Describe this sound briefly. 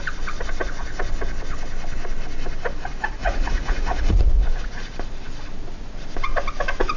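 Cotton-tipped applicator wet with conditioner being scrubbed with firm pressure over an aluminium beam's surface: a run of short, scratchy rubbing strokes while the surface is cleaned and etched for a strain gauge.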